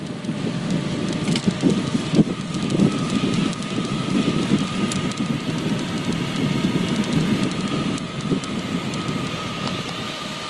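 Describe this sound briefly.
Wind rushing and buffeting over the phone's microphone on a fast bicycle descent.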